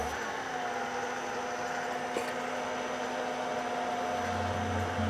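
Milling machine spindle running an end mill, a steady whine with a couple of light ticks.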